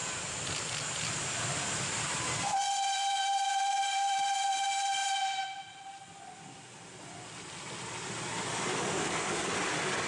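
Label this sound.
steam locomotive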